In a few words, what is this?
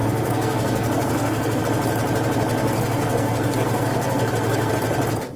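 sewing machine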